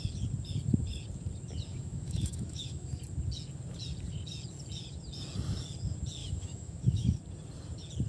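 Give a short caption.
Outdoor lake ambience: a low rumble of moving water.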